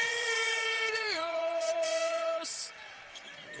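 A man's voice drawing out an excited call on two long held notes. The second note steps lower about a second in, and the call breaks off after about two and a half seconds.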